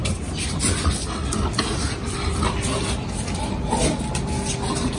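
A rubber tyre scraping and knocking on a stone-chip floor as a German Shepherd grabs it in his mouth and carries it off. There are a few sharp clicks over a steady low rumble.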